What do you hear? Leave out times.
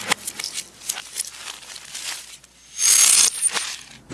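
Gold chains and rings clinking and rattling against a hard, glossy surface as they are handled, played backwards.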